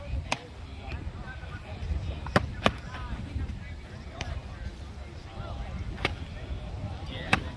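Foam-padded LARP swords smacking against shields and each other in sharp, irregular hits, about seven in all, the loudest about two and a half seconds in and again near the end. Faint chatter and a low rumble run underneath.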